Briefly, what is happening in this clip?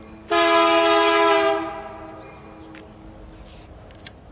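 Diesel freight locomotive's air horn sounding the grade-crossing signal as it approaches: four blasts, long, long, short, long, each a chord of several notes.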